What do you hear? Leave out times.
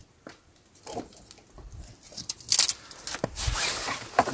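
Dry brushwood twigs rustling and crackling as handfuls are pushed onto a small wood fire.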